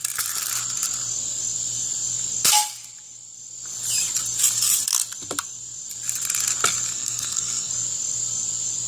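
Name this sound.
BB gun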